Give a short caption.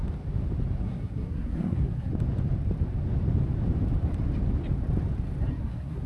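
Steady low rumble of wind buffeting the microphone of a moving e-bike rider, with the ride's road noise underneath.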